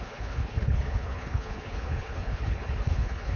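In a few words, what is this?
microphone noise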